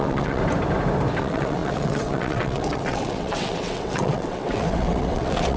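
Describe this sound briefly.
1982 Peugeot 505 GR Estate on the move: its carburetted petrol engine and automatic gearbox run steadily under road and tyre noise.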